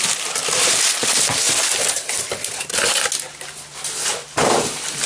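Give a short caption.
Paper wrapping and a cardboard box being handled, rustling and crinkling in short bursts.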